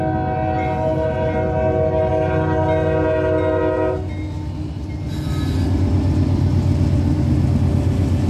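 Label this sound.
freight train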